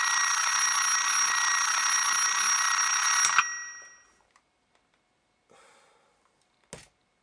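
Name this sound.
alarm clock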